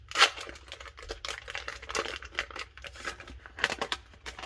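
Foil wrapper of a Pokémon booster pack being torn open and crinkled by hand: a run of sharp crackles, loudest about half a second in and again near the end.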